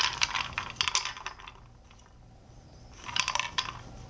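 A few pieces of dry food rattling and clicking inside a plastic cube food-puzzle toy as a cat paws and flips it. There is a burst of rattling over the first second and a half, a quieter pause, then another short burst near the end.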